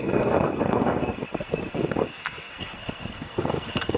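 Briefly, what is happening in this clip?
Airliner's jet engines whining.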